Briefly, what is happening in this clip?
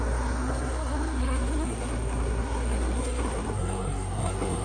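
Large diesel engine of heavy earth-moving machinery running under working load.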